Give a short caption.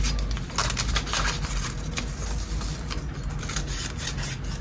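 Scissors cutting paper in many short, irregular snips.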